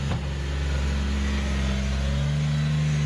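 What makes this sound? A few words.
vehicle engine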